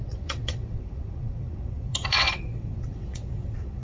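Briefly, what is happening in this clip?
Brass 300 Blackout cases clicking and clinking as they are handled and set down on a reloading bench.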